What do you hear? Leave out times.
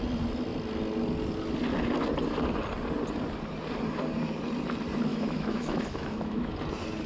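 Pivot Trail 429 mountain bike riding a rocky dirt singletrack: wind buffeting the handlebar camera's microphone over the rumble of tyres on dirt and rock, with a few sharp knocks as the bike hits rocks.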